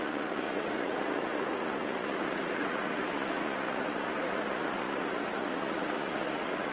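Hot air balloon inflator fan's gasoline engine running steadily, blowing cold air into the envelope, with an even drone.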